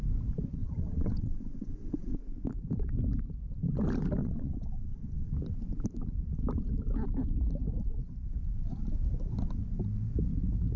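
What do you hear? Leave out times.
A scuba diver breathing through a regulator, heard underwater.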